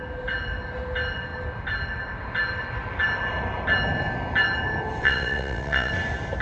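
An approaching Amtrak passenger train ringing its bell steadily, about one and a half strokes a second, over the low rumble of the train, which grows louder as it nears.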